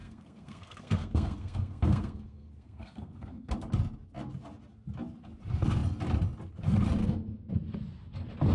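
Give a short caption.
Sheet-metal housing of a Dometic RV furnace being shifted and pushed back into its compartment: a series of irregular knocks and thunks with short scrapes of metal across the floor.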